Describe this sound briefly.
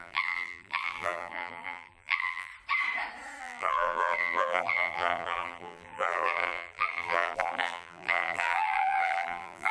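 A pack of kennelled dogs barking.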